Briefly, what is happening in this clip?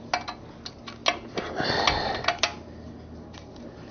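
Light metallic clicks and clinks as an oxygen sensor is turned by hand into its threaded bung on a titanium exhaust header.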